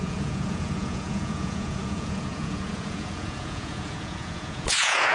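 A Pontiac minivan's engine idling steadily, then, about four and a half seconds in, a single loud gunshot that rings out briefly across the field.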